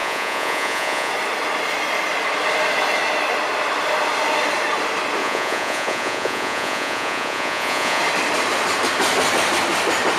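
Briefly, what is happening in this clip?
Freight train of double-stack container well cars rolling past at close range.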